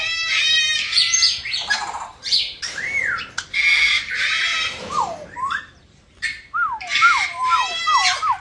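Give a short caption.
Parrots calling loudly, in a string of harsh, rasping calls mixed with gliding whistles.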